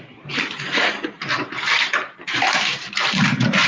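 Roll of parchment paper and its cardboard box rustling and crinkling as the paper is unrolled from the box, in a run of separate rustles.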